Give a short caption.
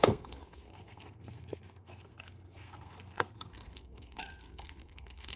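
Snack packaging being handled and torn open: a few sharp clicks and taps.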